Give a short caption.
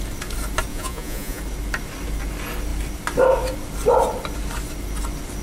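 Hands pressing cotton wool into a plastic Epson waste-ink pad tray.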